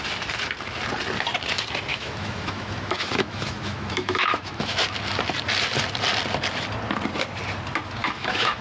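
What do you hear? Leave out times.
Thin nitrile gloves crinkling and rustling as they are pulled on by hand, with a few sharp clicks and knocks from handling things on the bench.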